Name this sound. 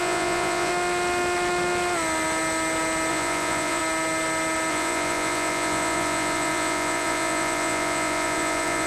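electric motor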